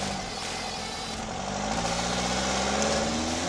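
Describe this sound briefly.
Air-cooled Volkswagen flat-four engine of a Baja Bug revving hard under load on a steep dirt hill climb.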